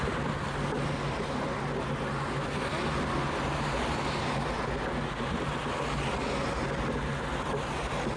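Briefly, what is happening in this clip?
Wind rushing over the microphone of a moving bicycle, mixed with street traffic noise, steady throughout.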